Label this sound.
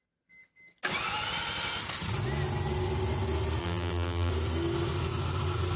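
rotary engine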